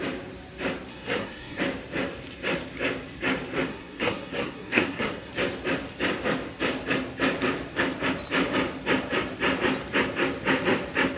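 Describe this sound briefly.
Narrow-gauge steam locomotive exhaust chuffing as the freight train works in.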